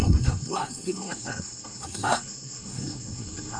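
A steady, high-pitched insect drone, with scattered voices of soldiers talking over it.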